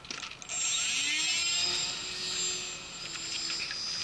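Electric motor and propeller of a hand-launched Bixler RC plane spinning up with a whine that rises in pitch about a second in, then running steadily and fading slightly as the plane flies off.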